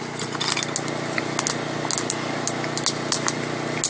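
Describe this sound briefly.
Small campfire of dry cypress, banksia and driftwood twigs, just lit, crackling and snapping.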